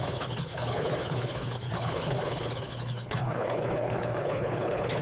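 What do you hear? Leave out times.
Milling machine cutting into an aluminium VW 113 cylinder head, a steady loud machining noise over a motor hum, recutting the combustion chamber to remove its step for a semi-hemi shape.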